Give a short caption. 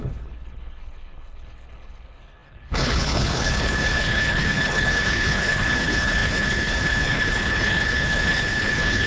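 Helicopter in flight heard from inside the cabin.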